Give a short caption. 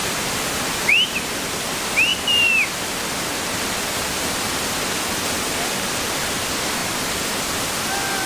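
Waterfall rushing steadily.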